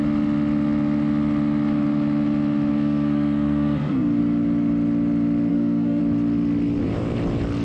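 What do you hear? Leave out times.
125 cc mini bike's single-cylinder engine running at a steady cruising speed, heard from the rider's own bike.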